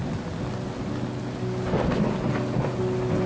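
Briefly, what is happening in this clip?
Thunderstorm: steady rain with rolls of thunder.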